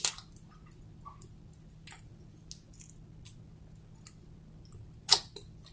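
Snow crab shell being picked apart by hand: scattered small sharp clicks and crackles of shell, with a louder cluster at the start and one strong crack about five seconds in.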